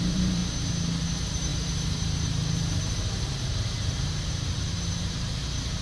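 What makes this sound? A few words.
machine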